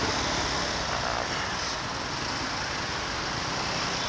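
Motorcycle being ridden slowly through dense traffic: a steady mix of low engine hum with road and wind noise.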